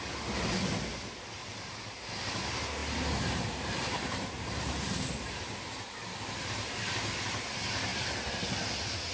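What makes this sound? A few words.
train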